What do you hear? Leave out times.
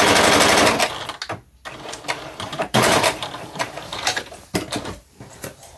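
Electric domestic sewing machine stitching a dart at speed.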